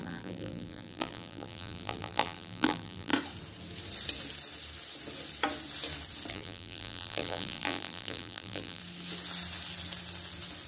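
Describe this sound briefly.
Garlic and onion sautéing in hot oil, sizzling steadily while a spatula stirs and scrapes, with sharp clinks against the pan.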